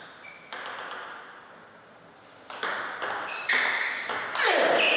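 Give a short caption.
Table tennis ball clicking off rackets and the table in several bursts of quick, sharp taps with a ringing edge.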